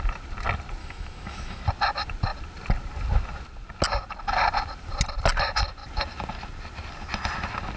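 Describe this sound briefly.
Handling noise from a fly rod and landing net close to the microphone: rustling and scraping broken by several sharp knocks.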